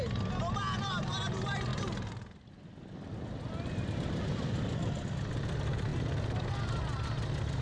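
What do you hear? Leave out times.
A motorboat engine runs with a steady low drone over wind and water noise.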